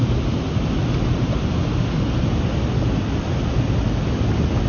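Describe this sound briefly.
Small waterfall pouring over a rock ledge: a steady, even rush of falling water.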